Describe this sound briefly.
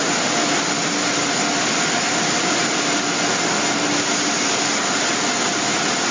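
Automatic car wash machinery running with a loud, steady rushing hiss, with a faint motor hum underneath.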